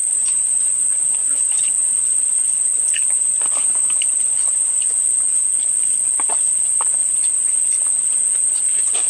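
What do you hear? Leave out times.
Steady high-pitched insect drone, with scattered faint rustles and ticks of paper food wrappers handled during eating.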